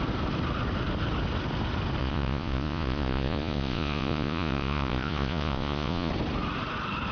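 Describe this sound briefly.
Rental racing kart's engine running hard through a lap, heard onboard.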